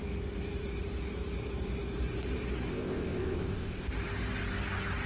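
Steady low rumble of background noise with a faint constant hum running through it.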